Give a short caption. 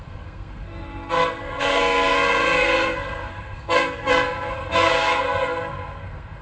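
Train air horn sounding from a train not yet in view.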